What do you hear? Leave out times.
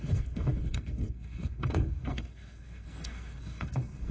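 Hands working a fabric-covered backrest cushion against teak and pressing its button snaps onto their studs: soft knocks and rubbing.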